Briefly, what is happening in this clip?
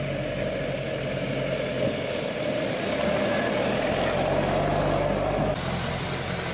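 Diesel engine of a John Deere log skidder running steadily, heard close up from on the machine as it drives.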